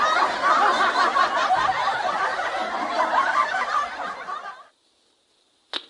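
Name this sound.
leaves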